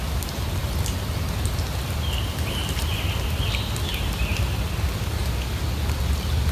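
Steady rain falling on a pond and the woods around it, with scattered patter of individual drops. A faint high call sounds for a couple of seconds about two seconds in.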